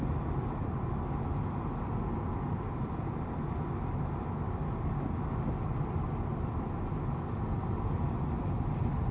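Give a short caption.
Steady low road and engine rumble heard inside a car cabin while driving on a tarred road.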